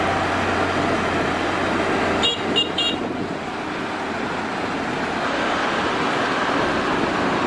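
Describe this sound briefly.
Diesel engine of a Mitsubishi motor grader running steadily under load as it grades dirt.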